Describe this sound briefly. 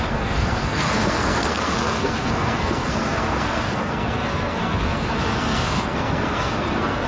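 Steady wind noise on the microphone, with small waves lapping at the sandy shore.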